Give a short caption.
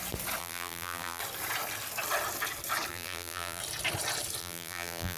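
Cow being milked by hand: repeated streams of milk squirting from the teats into a plastic bucket.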